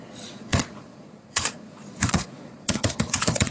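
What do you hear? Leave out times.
Typing on a computer keyboard.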